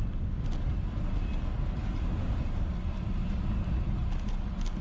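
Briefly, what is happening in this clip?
Wind rumbling on the camera microphone while riding a bicycle.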